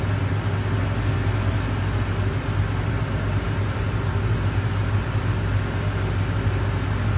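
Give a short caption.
Steady low machine hum.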